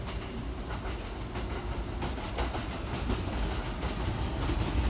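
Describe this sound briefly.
Sanyo 6000 series electric train pulling in and slowing. Its Mitsubishi IGBT-VVVF inverter whines in several tones that fall in pitch as it brakes.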